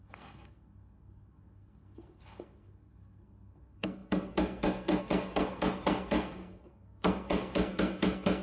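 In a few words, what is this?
hammer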